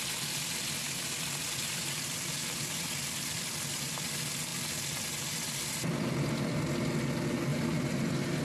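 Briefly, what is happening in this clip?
Cod frying in hot oil in a nonstick pan.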